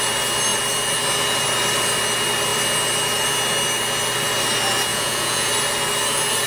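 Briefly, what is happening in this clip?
Handheld electric podiatry nail drill running at a constant speed with a steady high whine, its sanding bur grinding down a toenail.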